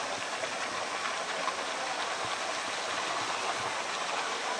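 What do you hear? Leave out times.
Steady rushing of running water, an even hiss that holds at one level throughout.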